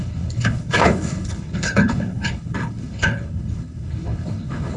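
Scattered metal clicks and knocks from a cut steel frame-horn section being held up and shifted against the car's frame rail for a test fit, the sharpest knock about a second in.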